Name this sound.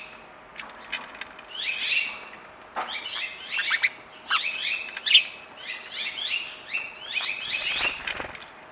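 songbird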